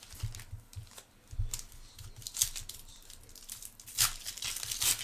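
Foil trading-card pack wrappers being torn open and crinkled, in irregular bursts, with scattered dull thumps of handling.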